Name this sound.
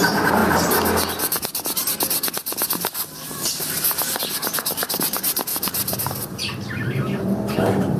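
hammer and wood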